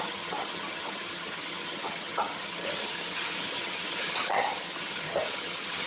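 Onions, crimini mushrooms and corn sizzle steadily in hot oil in a glass pot while a wooden spatula stirs them. The sizzle gets louder about two and a half seconds in, and a few seconds later the spatula knocks sharply against the pot once.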